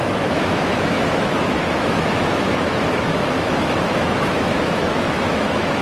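Steady rush of whitewater on a canoe slalom course.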